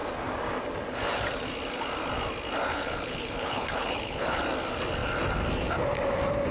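Mountain bike riding along, its freewheel hub ticking as it coasts, over tyre and wind noise.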